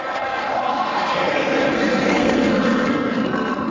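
F-15 Eagle fighter jet taking off on afterburner: a loud, steady jet roar with a whine in it, swelling a little in the middle and easing off near the end.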